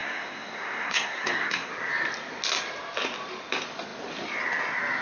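Eating sounds: rice and cooked greens mixed and squeezed by hand on a steel plate, with scattered sharp clicks and smacks of chewing and mouth noises, the loudest nearly two and a half seconds in.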